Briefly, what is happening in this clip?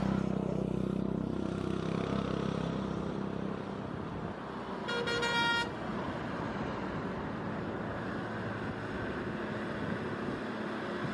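Road traffic at a hairpin bend: the engines of buses and trucks running as they take the turn.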